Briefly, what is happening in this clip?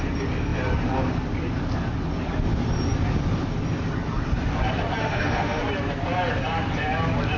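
Fire engine's diesel engine running steadily at a fire scene, a constant low rumble.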